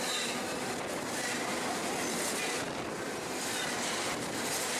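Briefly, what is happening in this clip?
A BNSF double-stack container freight train rolling past at close range: the steady, loud rumble and clatter of steel wheels on the rails as the cars go by, without a break.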